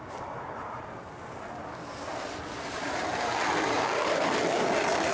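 Skateboard wheels rolling over asphalt, a rough rushing noise that grows louder from about halfway through as the board comes close.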